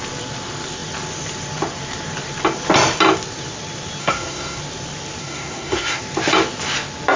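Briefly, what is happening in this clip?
Chapati frying in oil on a nonstick pan with a steady sizzle, broken by several quick runs of short scraping strokes of a utensil against the pan and bread.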